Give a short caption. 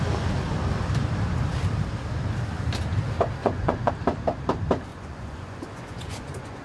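Street traffic: cars passing, their noise swelling and fading.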